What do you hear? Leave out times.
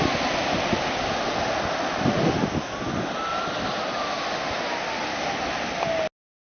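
Ocean surf breaking and washing up on a sandy beach, with wind buffeting the microphone.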